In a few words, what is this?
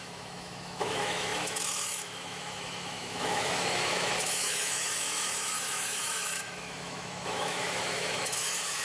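welding arc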